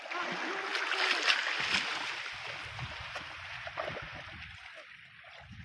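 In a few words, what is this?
water splashing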